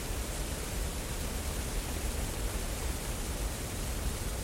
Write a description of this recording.
artificial waterfall at a weir of river Panke creates a deep drone, (SD702, DPA4060)